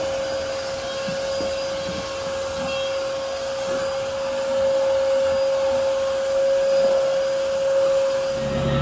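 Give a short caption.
Vacuum cleaner running with a steady high motor whine as its hose and crevice tool are worked along carpet edges, with light scraping and rubbing of the tool against carpet and floor.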